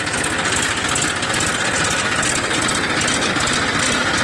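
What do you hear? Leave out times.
Massey Ferguson 1035 DI tractor's three-cylinder diesel running steadily under load while pulling a cultivator through the field.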